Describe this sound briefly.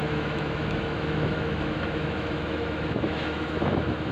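Heavily loaded truck's engine running steadily while driving, heard from inside the cab, with road and wind noise.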